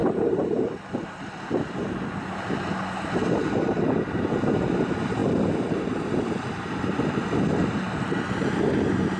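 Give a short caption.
Kubota DC-70 Plus rice combine harvester running steadily under load as it cuts and threshes rice: a diesel engine hum under a broad mechanical rush.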